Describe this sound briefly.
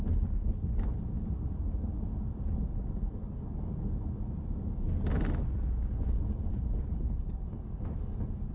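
Steady low road and engine rumble of a car driving along a city boulevard.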